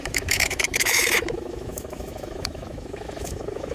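A kite's bow hummer (sendaren) droning in the wind with a pulsing, wavering hum, over a low rumble of wind on the microphone. A louder rush of noise comes about a second in.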